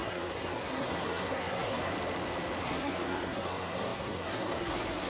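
Helicopter in flight heard from inside the cabin: a loud, steady rush of rotor and turbine noise with a faint steady whine.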